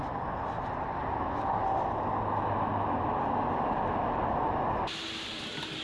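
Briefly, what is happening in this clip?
A steady rumbling noise that swells a little.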